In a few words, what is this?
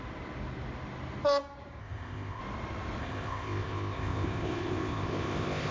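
diesel locomotive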